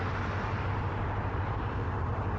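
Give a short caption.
Motor vehicles going by with a steady rumble.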